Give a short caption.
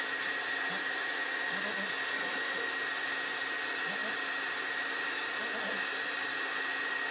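Steady whir of an electric fan or blower running, with a constant high whine.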